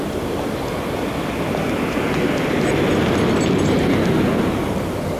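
A dense rushing noise that swells to a peak about three and a half seconds in and then fades away, with a few faint high ticks.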